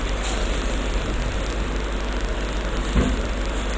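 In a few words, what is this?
background noise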